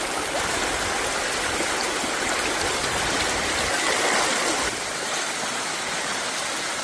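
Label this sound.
running water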